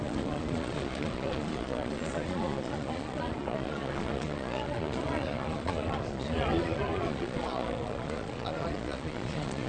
Strutton Ground Market has stalls selling a variety of goods and international foods. I recorded this walking the length of the market.
13 June 2017, ~12:00